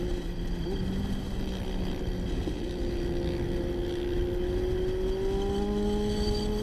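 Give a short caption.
Kawasaki Z900 inline-four with a full aftermarket exhaust, cruising on the highway with wind buffeting the microphone.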